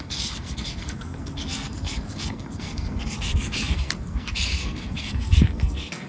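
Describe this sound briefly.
Kitten lapping milk from a stainless steel bowl: a quick, irregular run of small wet tongue laps.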